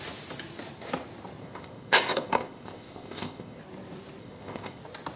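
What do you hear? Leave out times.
Scattered sharp clicks and knocks as hands handle an Epson L3210 printer's plastic casing and pull off its blue packing tape.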